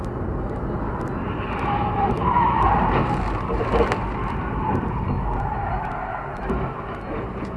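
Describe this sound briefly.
Dash-cam road noise from inside a moving car on a highway.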